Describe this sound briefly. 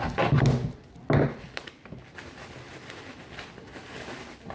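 Bubble wrap crinkling and rustling as it is handled and pulled open.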